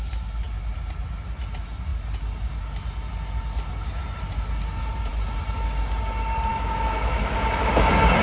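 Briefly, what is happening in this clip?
Norfolk Southern diesel freight locomotives approaching and passing at track side.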